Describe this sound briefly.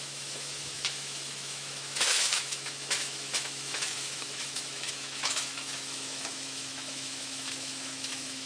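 Flames burning inside a gas grill.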